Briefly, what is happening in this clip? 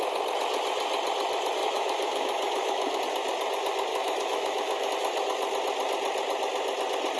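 Hesston 1880DT tractor's diesel engine running steadily, with a few light knocks along the way.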